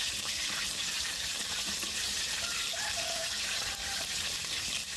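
Hot oil sizzling steadily as slices of eggplant stuffed with minced pork fry in a wok, the pieces browned and nearly done.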